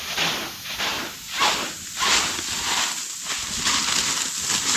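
Loose grain being scooped and pushed by hand in a truck bed, the kernels shifting with a dry rustle in repeated swishes.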